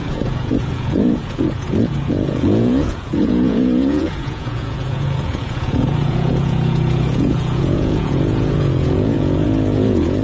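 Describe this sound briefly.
Dirt bike engine revving up and down over and over as the rider works the throttle over rough ground, heard from on the bike.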